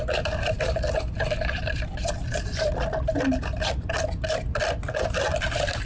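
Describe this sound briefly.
Spoons stirring borax into water in plastic tubs, with a rapid run of scrapes and clicks against the plastic sides while the powder dissolves.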